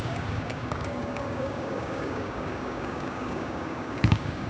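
Volleyball thuds on a gym court: one sharp hit just after the start, then a steady murmur of the hall with faint voices, and two quick sharp thuds near the end.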